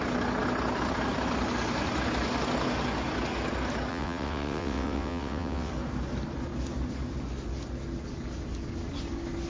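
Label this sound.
truck engine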